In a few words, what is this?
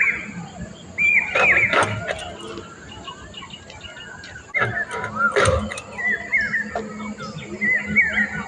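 fish chopping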